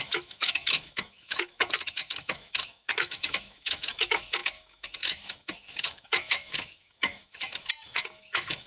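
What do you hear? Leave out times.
Hand socket ratchet clicking in quick runs of ticks as its handle is swung back and forth on a truck wheel's lug nuts, loosening them.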